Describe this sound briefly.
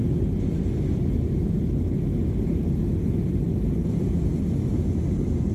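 Cabin noise of an Airbus A320-232 climbing after takeoff: its IAE V2500 turbofans at climb power and the air rushing past the fuselage make a steady low rumble.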